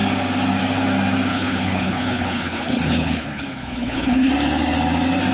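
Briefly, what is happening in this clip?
Caterpillar D6R XL bulldozer's diesel engine running hard.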